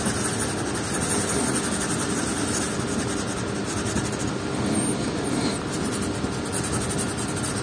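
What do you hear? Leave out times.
Colored pencil scratching on paper in quick back-and-forth shading strokes, faint and continuous.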